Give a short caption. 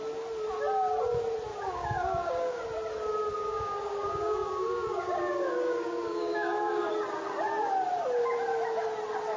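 A wolf pack howling in chorus: several long, overlapping howls at different pitches, rising and falling, with shorter yips and wavering calls mixed in.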